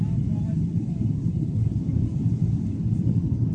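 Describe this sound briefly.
Cabin noise of an Emirates Boeing 777-300ER climbing after takeoff: the loud, steady roar of its GE90 engines and the airflow.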